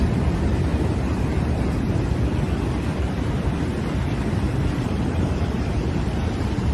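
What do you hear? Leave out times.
Floodwater rushing and pouring over a low wall in a loud, steady torrent, heavy in the low end.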